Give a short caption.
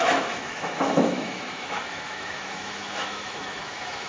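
Ex-GWR 1500 class pannier tank locomotive No. 1501 drifting in slowly with a train of coaches, with a light hiss of steam. A few irregular short bursts of sound break through.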